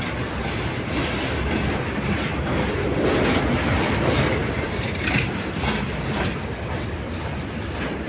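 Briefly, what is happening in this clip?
Freight wagons rolling past at close range: a steady low rumble of wheels on rail.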